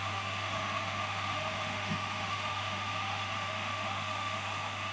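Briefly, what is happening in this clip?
LUNAR electric burr coffee grinder running steadily while grinding coffee beans.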